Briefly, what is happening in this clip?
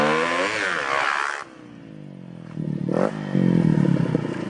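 Yamaha Exciter 135 LC motorcycle's single-cylinder four-stroke engine revving up and down, its pitch rising and falling repeatedly.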